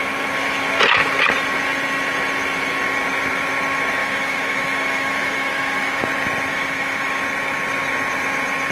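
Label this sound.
hum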